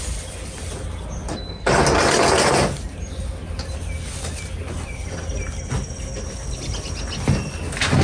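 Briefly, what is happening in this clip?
Burlap fabric and fern fronds rustling as hands tuck a burlap liner into a wire hanging basket.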